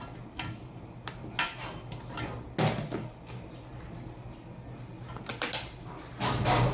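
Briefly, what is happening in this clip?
Clicks and knocks of a metal electric-fan blade and wiring being handled.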